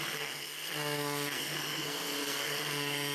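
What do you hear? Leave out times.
Corded electric angle grinder converted into a pole-mounted grass cutter, running at full speed with a steady whine and hiss.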